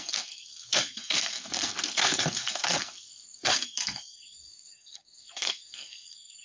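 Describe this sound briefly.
Repeated strikes of a dodos, a chisel blade on a long pole, chopping into oil palm frond bases, with cracking and rustling as the fronds split and fall.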